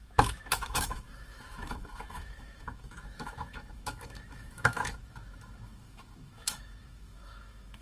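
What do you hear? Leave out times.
Irregular sharp clicks and taps of a hand screwdriver with a T10 Torx bit working screws out of the plastic frame of a Nespresso coffee machine's brewing mechanism.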